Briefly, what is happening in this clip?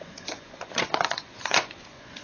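Painting tools being handled at the work table.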